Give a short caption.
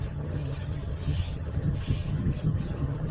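Thin clear plastic bag crinkling and rustling as it is pulled off and handled, in a series of uneven crackly bursts.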